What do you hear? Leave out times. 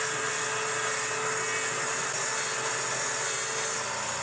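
Circular saw mounted as a table saw running and ripping a narrow strip off a board.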